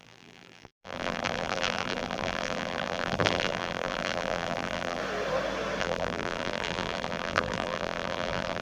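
Backhoe loader's diesel engine running steadily. It comes in abruptly about half a second in after a quiet start, with a few sharp knocks over it.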